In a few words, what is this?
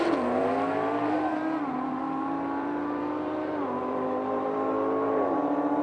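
sports car engine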